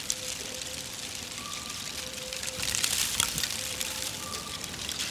An eddy of wind formed at a street corner in Vinohrady (Prague) sets the dry leaves collected there into a phantom dervish.